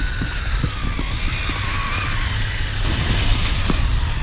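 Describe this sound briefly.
Axial Capra RC rock crawler's electric motor and gears whining, the pitch rising and falling with the throttle as it crawls over the dirt trail, over a steady low rumble. A few sharp knocks.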